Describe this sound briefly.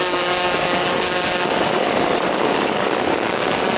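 Tarot X8 octacopter's eight motors spinning DJI 1552 15-inch propellers in flight.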